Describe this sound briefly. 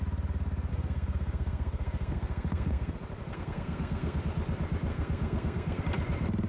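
Royal Enfield Classic 500's single-cylinder engine and exhaust under way on the road. The engine note steps up and down several times as the bike is ridden.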